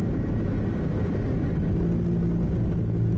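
Airbus A330-300 jet engine heard from inside the cabin at near-full takeoff thrust: a loud, steady rumble with a low droning hum. This is the right engine just after it was hit by a flock of birds, running on with a changed tone and vibrating strongly.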